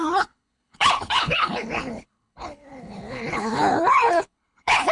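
Petit Brabançon dog vocalizing in four drawn-out, wavering, grumbling calls with short pauses between them: the dog scolding, showing displeasure at the cat lying in its place.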